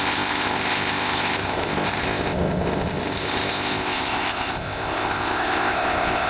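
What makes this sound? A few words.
bus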